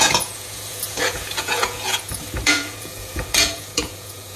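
Steel spoon stirring in an aluminium pressure cooker pot, scraping and striking the side with several sharp clinks, over a faint sizzle of mint, tomatoes and onions frying.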